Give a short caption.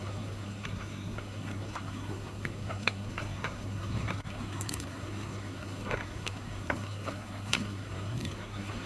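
Close-up wet mouth sounds of eating thick clay paste: chewing, smacking lips and sticky clicks. A faint low hum and sparse clicks run through the first two-thirds. After an abrupt cut, the mouth clicks and smacks come cleaner and more often.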